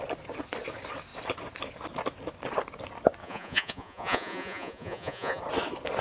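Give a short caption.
A person biting and chewing fried food close to a clip-on microphone: irregular crunches and mouth sounds, busier in two stretches.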